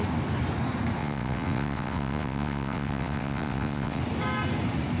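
Steady low rumble of street traffic and vehicle engines, with a brief horn toot about four and a half seconds in.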